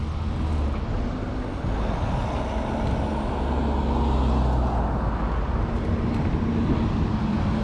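A motor vehicle's engine running with a steady low rumble over a constant noisy hiss.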